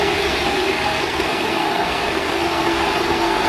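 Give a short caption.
Airbus A310's twin jet engines running as the airliner taxis onto the runway for takeoff: a steady whine over a broad rush.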